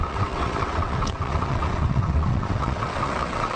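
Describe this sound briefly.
Heavy lorry's diesel engine running steadily at low revs as the truck moves slowly at close range.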